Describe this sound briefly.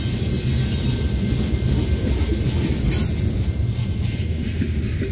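Freight train's tank cars rolling slowly past close by: a steady, loud low rumble of steel wheels on the rails, with a few sharp clicks from the wheels and rail joints.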